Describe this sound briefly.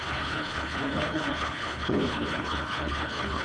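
HO scale model train running on the layout: a steady low hum that pulses regularly, under faint room chatter.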